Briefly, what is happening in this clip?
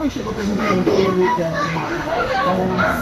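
Lively chatter of several men's voices overlapping one another in a group conversation.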